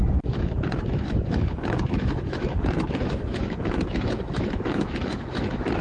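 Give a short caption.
Heavy highway traffic noise of semi trucks passing close: tyre roar and diesel engine rumble. The sound changes abruptly a few times.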